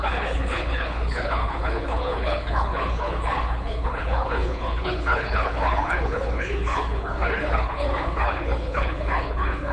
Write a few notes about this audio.
Walking through the site in protest, People and students occupied the Legislature Yuan